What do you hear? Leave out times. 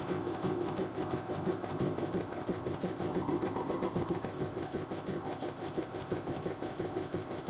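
CNY E900 computerised embroidery machine stitching a design: steady, rapid needle stitching over a constant motor hum.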